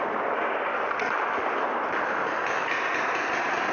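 Two sharp shots or hits from a skirmish game, one right at the start and a louder one about a second later, over a steady rushing noise.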